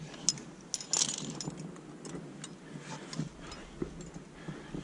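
Metal climbing gear, carabiners and quickdraws on the harness, clinking in scattered light clicks, with a brief scuff about a second in.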